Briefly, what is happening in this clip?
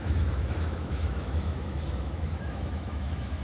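Freight train tank cars rolling past close by: a steady low rumble of steel wheels on the rails.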